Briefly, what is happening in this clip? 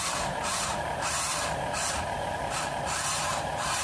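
Radio-controlled Huina 1593 toy excavator running, a steady electric hum with its motors whirring in short spells as the cab and boom move.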